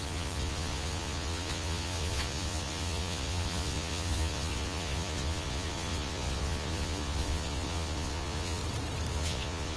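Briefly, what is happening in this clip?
Food sizzling steadily in a hot frying pan, a dense even crackle with faint scattered pops, over a constant low hum.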